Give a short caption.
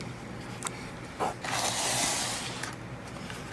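A handmade cardstock mini bookshelf box being handled and turned over in the hands.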